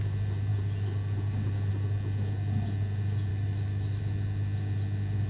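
AEG/Electrolux washing machine running with a carpet load, a steady low hum with a few faint high ticks.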